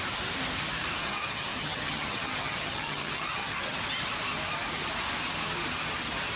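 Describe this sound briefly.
Steady outdoor background hiss with faint distant voices and a few faint bird calls.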